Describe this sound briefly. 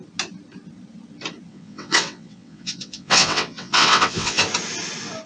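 Plastic clicks and clatter of a Pantum P2516 laser printer's top cover being unlatched and swung open. There are a few separate clicks.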